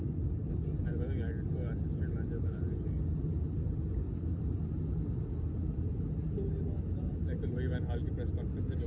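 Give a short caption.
Steady, loud cabin noise inside an Airbus A320 on approach to land, heard from a window seat by the wing: a constant low roar of engine and airflow.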